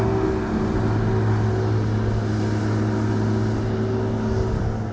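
A steady, low motor hum that holds one pitch throughout.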